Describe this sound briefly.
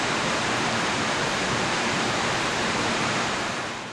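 Railway station platform ambience.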